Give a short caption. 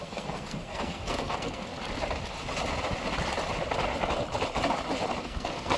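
Mountain bike rolling down a rough dirt trail: tyres crunching over dirt and dry leaves, with a continuous clatter of the bike rattling over bumps.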